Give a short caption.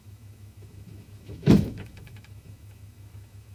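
Pickup truck engine idling, a steady low hum heard from inside the cab.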